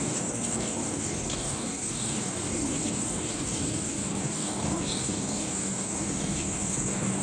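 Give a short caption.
A steady, high-pitched chorus of insects buzzing, with a low hum underneath.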